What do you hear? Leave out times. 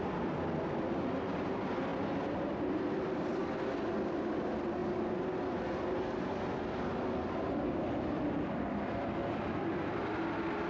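Engines of a pack of dirt-track race pickup trucks running hard around the oval. It is a steady, loud drone of several overlapping engine notes that waver up and down in pitch as the trucks pass.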